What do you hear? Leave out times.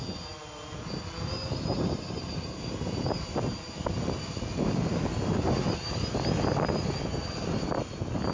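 Quadcopter drone's electric motors and propellers whining in flight, the pitch shifting as it manoeuvres, with irregular low rumbles underneath.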